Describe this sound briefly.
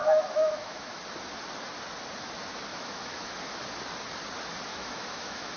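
Beagles baying on a hare chase.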